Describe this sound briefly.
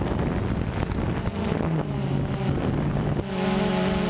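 DJI Phantom 2 quadcopter's motors and propellers buzzing, recorded by the camera on the drone itself, with wind on the microphone.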